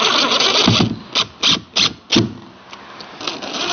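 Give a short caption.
Cordless drill driving screws to fix shelf-support brackets under a countertop, in about four short runs. Sharp clicks and knocks fall between the runs.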